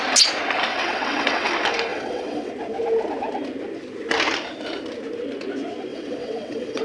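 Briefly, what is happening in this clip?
A flock of domestic pigeons cooing, a low, continuous pulsing murmur of many birds.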